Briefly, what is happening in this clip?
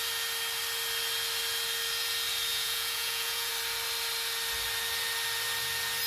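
Angle grinder running freely at full speed with a steady high whine.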